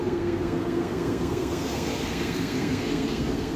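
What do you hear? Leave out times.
Czech Railways CityElefant (class 471) double-deck electric train pulling away from the platform: a steady running noise of motors and wheels.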